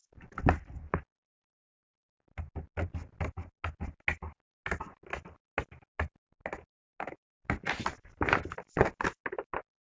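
Scissors snipping through paper while the sheet is handled and rustled, in short irregular snips and crinkles with a brief dead-silent gap about a second in.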